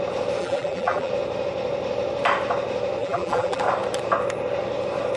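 Stirring a stiff brown sugar and margarine mixture in a ceramic bowl with a silicone spatula: a few scattered soft knocks and scrapes of the spatula against the bowl, the loudest about two and a half seconds in and a cluster near the end, over a steady low hum.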